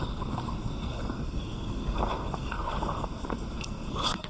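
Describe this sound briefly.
Pond water sloshing and lapping around a wading angler.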